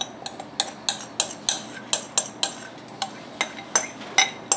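Washed urad dal tipped from a glass bowl into a metal saucepan: a run of irregular sharp clinks and ticks, about three a second, as the grains and the bowl's rim knock on the pan.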